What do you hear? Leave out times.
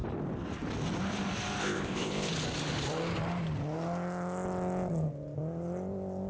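Rally car engine revving hard on a gravel stage, its pitch climbing and dropping again and again through gear changes and lifts for corners.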